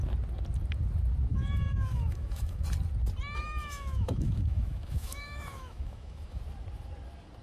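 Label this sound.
cat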